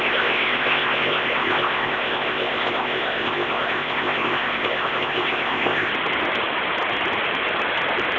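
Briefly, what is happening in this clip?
Muddy floodwater from heavy rain rushing and churning down a channel: a loud, steady rush of water.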